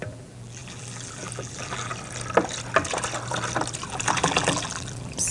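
Canned chopped tomatoes and their juice poured from a glass pitcher into a glass bowl of beef broth, a thick liquid trickling and splashing with small plops and knocks as the pieces drop in. The pour starts about half a second in.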